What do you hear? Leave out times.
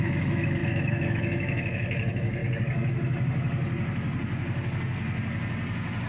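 Ford 302 small-block V8, converted from fuel injection to a four-barrel carburetor, idling steadily.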